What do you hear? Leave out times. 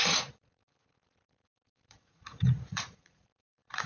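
Small clicks and taps of a screwdriver on the plastic case of a 1979 Minolta 460TX pocket camera as it is pried apart.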